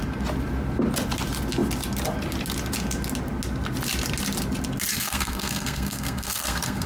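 Foil wrapper of a 2018 Certified football card pack being torn open and crinkled by hand. Small crackles run throughout, with two louder bursts of crinkling past the middle.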